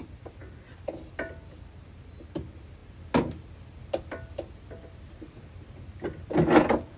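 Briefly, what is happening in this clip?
Irregular metal clinks and knocks from hand tools and suspension hardware being worked in a car's front wheel well during a strut replacement, some with a short ringing tone.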